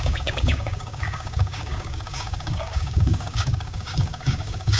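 Toy poodle puppy scrabbling and playing on a quilted blanket under a person's hand: irregular soft thumps with light scratching and pattering.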